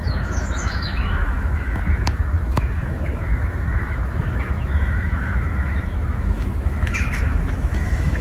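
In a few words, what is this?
bird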